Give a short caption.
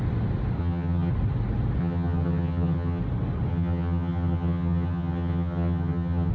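Steady road and engine noise heard inside a car cruising at highway speed, mostly a low rumble.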